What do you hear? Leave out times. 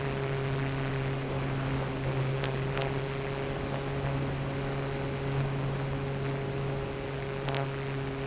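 Radio-controlled model airplane's motor and propeller heard from the plane's onboard camera.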